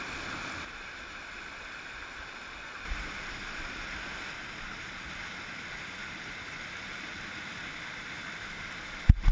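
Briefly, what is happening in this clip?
Rapids of a river rushing through a rocky gorge: a steady white-water roar.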